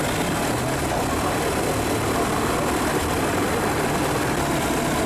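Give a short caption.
Off-road 4x4 engines running steadily, a continuous low drone with no sudden changes.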